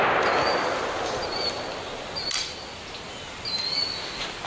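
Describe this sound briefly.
G-Force Arms AR-style semi-automatic 12-gauge shotgun firing.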